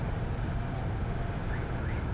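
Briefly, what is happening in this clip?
Motorcycle riding slowly in city traffic: a steady low engine and road rumble with a wash of street noise.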